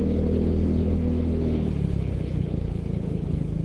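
A Yamaha Mio scooter's single-cylinder engine running at low speed as the scooter wades slowly through deep floodwater. The engine note drops about two seconds in and comes back up near the end as the throttle is eased and reopened.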